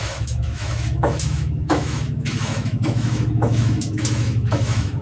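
A spatula or ladle stirring dry-roasting dals and spices in a kadai, making irregular scraping and clicking strokes about two to three a second, over a steady low hum.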